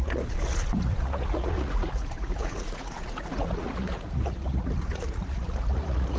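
Kayak paddle strokes dipping and splashing in calm water, with wind rumbling on the microphone.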